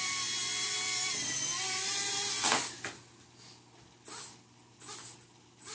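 Blade mSR X micro RC helicopter's electric motors and rotors whining steadily at a high pitch. About two and a half seconds in there is a sharp knock and the whine cuts off as the helicopter drops to the floor. A few faint short sounds follow.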